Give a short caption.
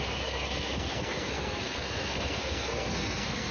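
Steady rushing water noise as a car moves through a flooded road, with the low hum of its engine underneath.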